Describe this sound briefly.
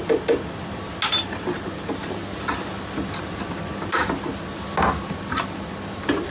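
Scattered light clicks and knocks of a spoon, glass jars and a plastic blender jar being handled.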